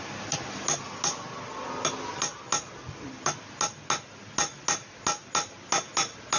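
Hammer driving a new front-fork oil seal into a Yamaha R15's fork lower leg through a homemade metal seal driver. A run of about seventeen sharp metal-on-metal taps, mostly about three a second, stopping shortly before the end.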